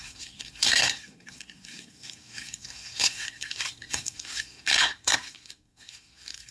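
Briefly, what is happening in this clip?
Raw chicken being mixed with its marinade in a stainless-steel bowl: irregular stirring and scraping, with sharp metal clinks against the bowl.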